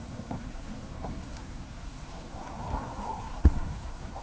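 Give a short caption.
Underwater sound picked up by a diver's camera in shallow rocky water.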